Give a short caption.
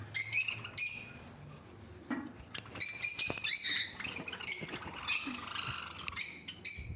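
Peach-faced lovebirds calling: loud, shrill screeching chirps in repeated bursts.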